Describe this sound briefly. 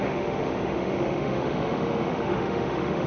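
A sailing catamaran's engine running steadily as the boat motors under way with its sails down, a steady drone with several held tones.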